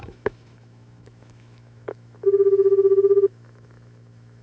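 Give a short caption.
Telephone ringback tone.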